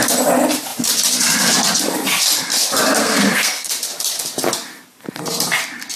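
Shih Tzu vocalizing in play, a string of whines and low growls that dies away about four seconds in.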